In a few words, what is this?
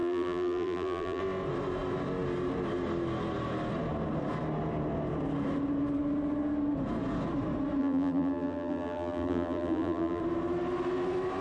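race car engine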